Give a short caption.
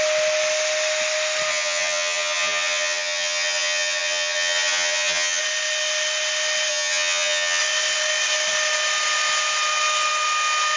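Dremel rotary tool in a plunge router base running with a steady high whine as its 1/32-inch upcut bit routs a shallow groove for stringing inlay along a wooden table leg.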